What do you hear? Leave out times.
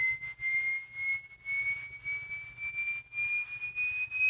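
Sine-wave frequency sweep played into an RCA STS-1230 speaker cabinet through an exciter for a cabinet-resonance test: a faint pure tone gliding slowly and steadily upward in pitch.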